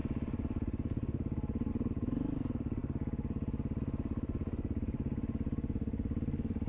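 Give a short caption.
Beta 500 dirt bike's single-cylinder four-stroke engine running continuously under riding load, its pitch rising and falling over and over as the throttle is opened and rolled off.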